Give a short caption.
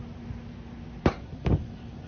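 Utensil knocks and clinks on a stainless steel tray and wire rack as cooked egg-burger buns are lifted with a spatula and set down.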